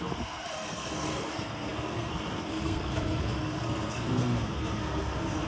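Steady street background noise with low traffic rumble, a little louder in the second half, and a brief faint tone about four seconds in.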